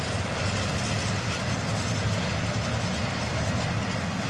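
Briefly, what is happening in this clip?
A long freight train of open wagons rolling past on the rails: a steady rumble of wheels on track.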